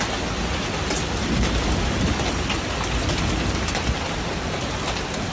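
Steady rain falling during a thunderstorm, with scattered sharp drips close by, and a low rumble of thunder swelling briefly about one and a half seconds in.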